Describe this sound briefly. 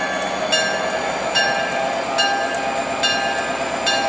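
EMD GP40PH-2 diesel locomotive running as it moves slowly, its bell ringing steadily in an even rhythm over a wavering drone from the engine and wheels.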